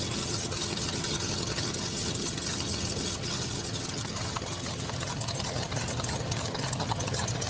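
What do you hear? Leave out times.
P-51 Mustang's piston aero engine starting up.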